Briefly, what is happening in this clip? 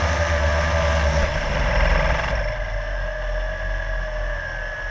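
Blade quadcopter drone's electric motors and propellers whining close up, heard from the GoPro it carries, with a pitch that wavers as the motors adjust.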